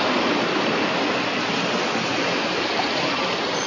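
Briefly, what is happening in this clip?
Steady rushing outdoor background noise, like a distant stream or wind.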